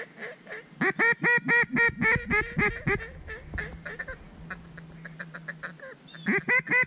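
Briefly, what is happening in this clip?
Mallard duck calls blown by hunters: three loud series of quacks, each a run of about ten evenly spaced notes that taper off, with softer, quicker chatter between the series.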